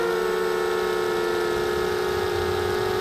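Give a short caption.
250-size FPV quadcopter's brushless motors and propellers whining steadily, picked up close by the onboard camera.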